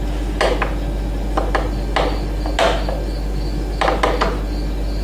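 A spoon clinking and scraping against a mixing bowl as batter is spooned out, about ten sharp knocks in irregular clusters, the loudest a little under three seconds in.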